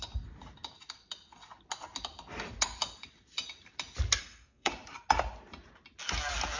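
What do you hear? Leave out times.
Small metal parts and tools clinking and tapping as the head bolts are threaded by hand into a Husqvarna chainsaw's cylinder.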